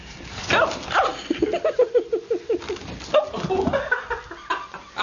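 Puppy whining and yelping: a string of short pitched cries, some sliding in pitch, with a quick run of repeated short yips about one and a half seconds in.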